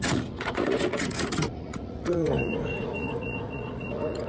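Pressed-penny souvenir machine: the coin slide is pushed in with a clatter of metal clicks, then about two seconds in its electric motor starts, winding down to a steady hum as the rollers turn and press the penny, with a faint ticking about five times a second.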